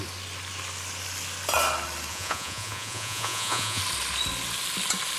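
Lamb shanks sizzling as they are seared in hot mustard oil in a metal pot, turned with metal tongs that clink against the pot a few times, the sharpest clink about one and a half seconds in.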